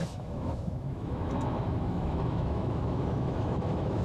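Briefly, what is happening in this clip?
Cabin noise in a Nio ET7 electric car under way.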